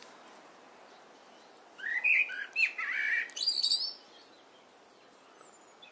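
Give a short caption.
Common blackbird singing: fluty, warbled phrases that run into high twittering, in three bursts with pauses between, over a faint steady hiss.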